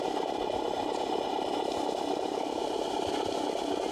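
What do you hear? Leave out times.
An RC model truck's sound module playing a diesel engine idling through a small speaker: a steady, rapid, even chug with little deep bass.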